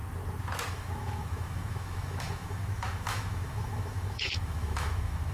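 Open-microphone background on a video call: a steady low hum with a few faint scattered clicks, and one short, sharp high burst about four seconds in.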